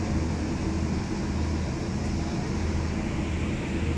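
Deep bass booming from a large truck-mounted sound system, swelling roughly once a second over a steady hum.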